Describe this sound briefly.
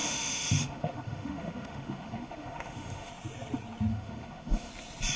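Scuba regulator breathing picked up underwater.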